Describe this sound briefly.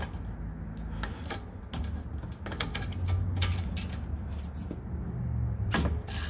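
Hand ratchet clicking in repeated bursts as it loosens the 7 mm hex guide-pin bolts of a BMW E60 front brake caliper.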